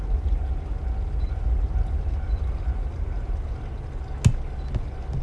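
Wind buffeting the microphone as a steady low rumble, with a single sharp click a little over four seconds in.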